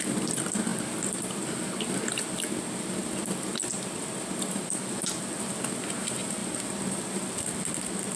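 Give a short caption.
Close-miked eating sounds of a person chewing spaghetti with meat sauce and garlic bread.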